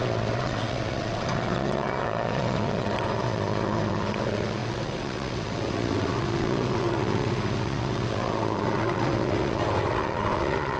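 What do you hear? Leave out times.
Gusting wind noise on the microphone.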